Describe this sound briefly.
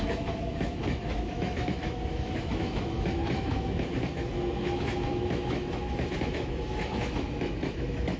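Nagoya Municipal Subway N3000-series electric train pulling out and gathering speed: a whine from the traction motors rises slowly in pitch over wheels clacking on the rails. The clacks come faster and the sound grows louder as it goes.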